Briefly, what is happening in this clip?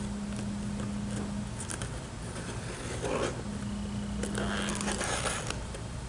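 Utility knife slicing along the packing tape on a cardboard box's seam, with scratchy tearing and scraping as the blade is drawn through, in short stretches.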